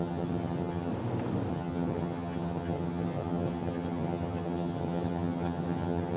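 Small scraping and rubbing sounds as gloved hands peel old gasket material off a steel transmission pan's rim and scrub the pan with a pad, over a steady low background hum. One sharper click comes near the end.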